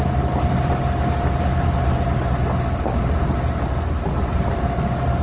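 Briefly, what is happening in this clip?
Suzuki Grand Vitara driving over a gravel road, heard from a microphone on the roof: steady low engine hum and tyre-on-gravel noise, with a few knocks from bumps and stones.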